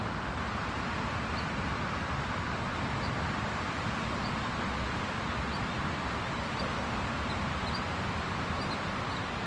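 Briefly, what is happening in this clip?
Steady background noise of distant traffic at the waterside at night.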